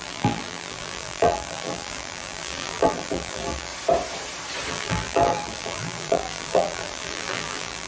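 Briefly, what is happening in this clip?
Chicken pieces cooking in hot sofrito in a skillet, a steady sizzle. A spoon stirs the pan and clinks against it a dozen or so times.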